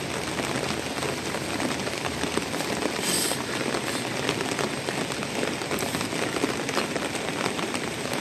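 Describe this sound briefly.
Steady rain falling: an even hiss with a few sharper ticks of drops hitting.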